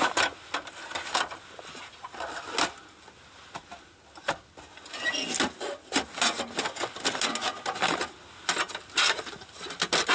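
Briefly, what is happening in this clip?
Irregular knocks, clicks and rustling from camping gear being handled, in scattered clusters with quiet gaps between.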